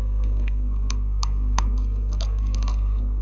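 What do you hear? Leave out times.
Teeth biting and crunching on the rim of an unglazed clay pot close to a lavalier microphone.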